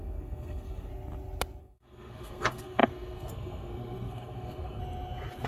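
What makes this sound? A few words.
machine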